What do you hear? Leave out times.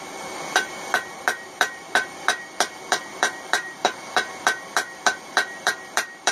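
Hand hammer striking red-hot mild-steel tongs on an anvil, peening the hot rivet that joins the two tong halves.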